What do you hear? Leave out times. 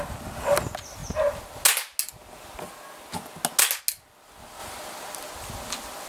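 Glock 17 CO2 blowback pellet pistol firing single shots: a string of sharp pops at uneven spacing, some in quick pairs.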